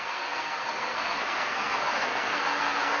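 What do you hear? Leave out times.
John Deere tractor running steadily as it tows a folded trailed cultivator on its road wheels, the engine and rolling noise growing a little louder as it comes closer.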